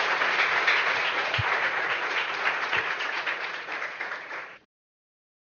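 Congregation applauding, a steady clapping that slowly fades and then cuts off abruptly near the end.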